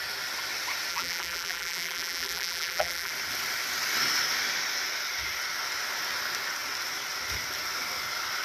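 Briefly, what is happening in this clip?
Frozen ground beef patties sizzling in a dry frying pan, a steady hiss, as a spatula scrapes at the meat to break it up, with a few sharp knocks of the spatula against the pan.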